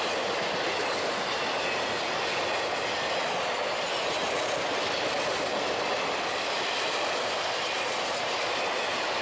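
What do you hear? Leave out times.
A long freight train rolling past at steady volume: the continuous clatter of railcar wheels on the rails, with faint wavering wheel squeal above it.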